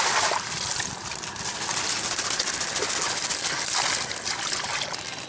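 Live eels and small fish squirming and flapping in a plastic crate: a dense wet crackle of many small slaps and splashes. It surges louder at the start and again about four seconds in.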